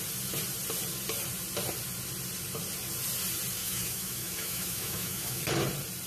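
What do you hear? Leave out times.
Ampalaya (bitter gourd) frying in a pan with a steady sizzle while a wooden spatula stirs it, scraping the pan.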